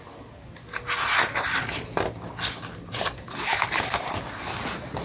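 Pages of a hardcover children's picture book being handled and turned: faint paper rustling with scattered crackles and soft clicks, busiest around four seconds in.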